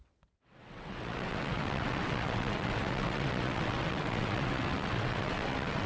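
Water poured in a steady stream from a bottle close to the microphone: a continuous rushing splash that starts abruptly about half a second in and holds steady.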